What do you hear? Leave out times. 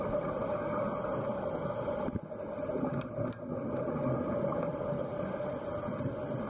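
Underwater sound of a scuba diver breathing through a regulator.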